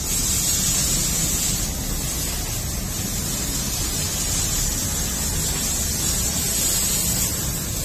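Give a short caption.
Garden hose spraying a fan of water over a cow's back: a steady hiss of spraying water.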